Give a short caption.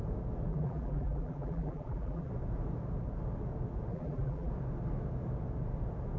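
Steady low rumble of tyre and road noise from a car driving at highway speed, heard from inside the cabin.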